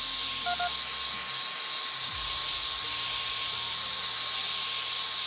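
Heat gun blowing steadily, a hiss with a faint steady whine, warming adhesive so that it will stick. Two brief sharp blips come about a second and two seconds in.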